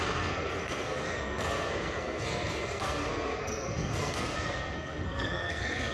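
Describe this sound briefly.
Badminton hall sounds: a few sharp racket-on-shuttlecock hits.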